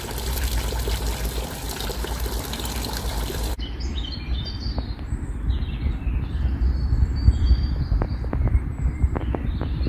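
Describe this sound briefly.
Outdoor garden sound in three abruptly cut pieces.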